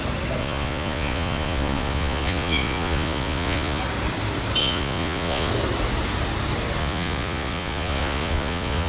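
Airbus A320 jet engines running at taxi power: a steady rumble blended with general airport noise, with brief high chirps about two and four and a half seconds in.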